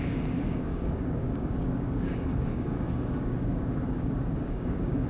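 A steady low hum that stays even throughout, with no distinct events.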